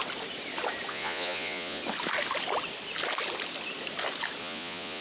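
Water splashing in small scattered bursts, with light knocks, as a hooked perch is worked out of the water and landed.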